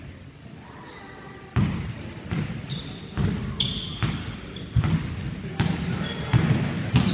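Basketball being dribbled on a hardwood gym floor, bouncing about every 0.8 seconds from about two seconds in, with sneakers squeaking on the floor in a large hall.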